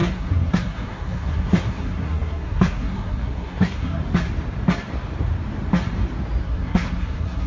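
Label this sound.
drum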